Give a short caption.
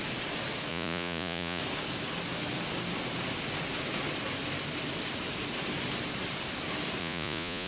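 Steady, loud industrial noise filling a factory hall.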